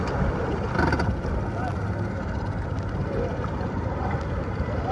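Steady, muffled low rumble of a motorboat's engine and wind, picked up by a phone held against clothing, with faint voices in it.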